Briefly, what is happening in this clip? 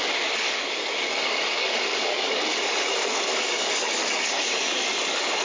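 A 16-car JR Freight container train hauled by an EF210 electric locomotive passing at speed: a steady loud rumble and clatter of wheels on rail with scattered clicks.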